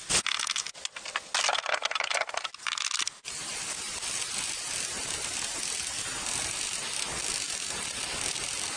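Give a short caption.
Small handheld rotary tool cutting into old wooden boat planking around the rib nails.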